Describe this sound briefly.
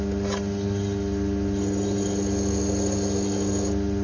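Electric pottery wheel humming steadily as it spins.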